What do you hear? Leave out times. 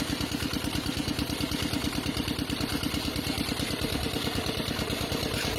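A small engine running steadily with a fast, even chug.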